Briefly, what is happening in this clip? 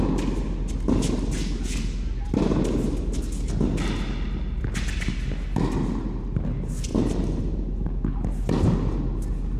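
Tennis rally on an indoor hard court.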